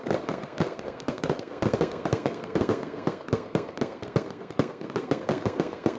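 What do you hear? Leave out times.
Fireworks barrage.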